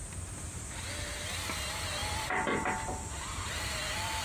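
Cordless drill boring into timber, its motor whine wavering in pitch, with a short rattle of sharp clicks about two seconds in.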